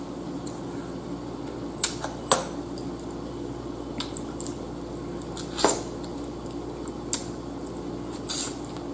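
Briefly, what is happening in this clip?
Scattered sharp clicks and clinks of eating boiled blue crabs by hand: a metal spoon knocking in a ceramic dipping bowl and crab shell being cracked and picked apart, over a faint steady hum.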